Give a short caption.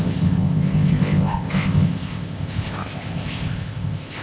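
The twin piston engines of a Piper PA-23-250 Aztec droning as it comes in to land.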